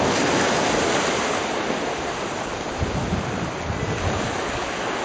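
Steady wash of surf on a sandy beach, with wind buffeting the microphone in low rumbles and a few thumps.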